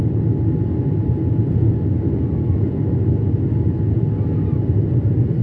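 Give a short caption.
Boeing 777 turbofan engines at takeoff thrust, heard from inside the cabin: a loud, steady rumble with a steady whine during the takeoff roll and into the climb.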